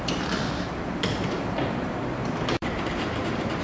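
Light handling noise from hands working the wiring of a training distribution board: a few short clicks and rustles, about four in all, over a steady low hiss. The sound cuts out for an instant just under three seconds in.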